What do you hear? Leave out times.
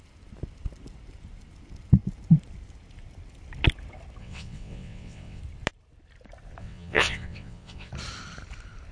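Underwater rumble with scattered knocks and clicks.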